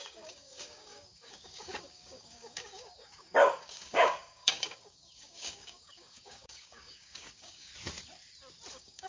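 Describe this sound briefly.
Chickens clucking.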